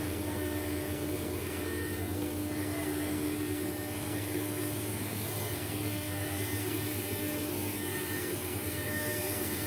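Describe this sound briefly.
Belt-driven rotary vane vacuum pump and its electric motor running steadily with a low hum.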